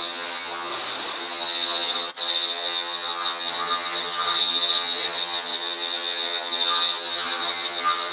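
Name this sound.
insects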